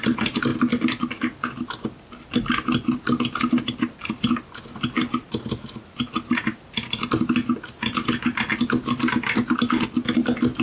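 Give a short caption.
Typing on a 3D-printed 36-key split mechanical keyboard, a fast run of keystroke clacks.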